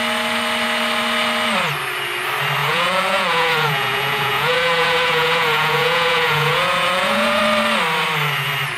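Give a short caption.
DJI FPV quadcopter's brushless motors and propellers buzzing in flight, the pitch rising and falling as the throttle changes.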